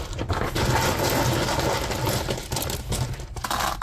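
Wooden letter tiles clattering: a sharp click about half a second in, a steady rattle of tiles against each other, then several quick clicks near the end as tiles are set down on the cards.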